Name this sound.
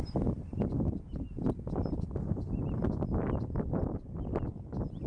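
wind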